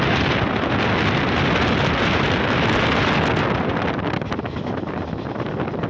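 Wind rushing hard over the microphone held out from the side of a fast-moving passenger train, over the steady running noise of the coach on the rails. The rush eases somewhat about three and a half seconds in.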